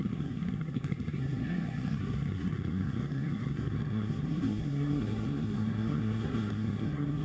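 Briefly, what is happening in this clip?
Antique Ski-Doo snowmobile's two-stroke engine running steadily under way, with a few brief dips and rises in pitch as the throttle changes.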